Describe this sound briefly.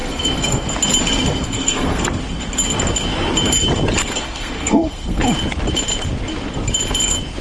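Full-suspension mountain bike rattling down a rough dirt trail: tyres, chain and frame clattering over roots and rocks.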